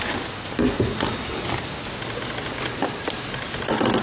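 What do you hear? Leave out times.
Le Castel Swiss mantel clock ticking faintly.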